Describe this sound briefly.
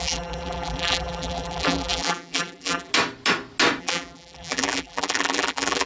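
Small hammer striking the steel cabinet and handwheel crank fittings of a Rockwell Model 9 contractor's table saw during disassembly, knocking the crank handles and flanges loose. Irregular single blows with a metallic ring.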